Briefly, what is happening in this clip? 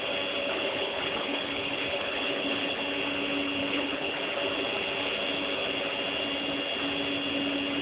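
Electric mixer running steadily, its twin beaters whirring through thick egg-cake batter.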